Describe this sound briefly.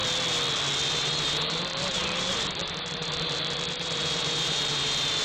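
Small quadcopter drone's electric motors and propellers whining steadily, with a high tone over a lower buzz and the pitch wavering slightly up and down.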